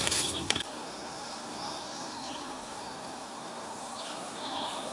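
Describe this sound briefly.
Outdoor farmyard ambience.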